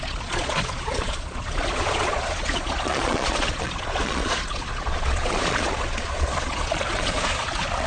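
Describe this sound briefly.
People wading through shallow water, their steps sloshing and splashing irregularly.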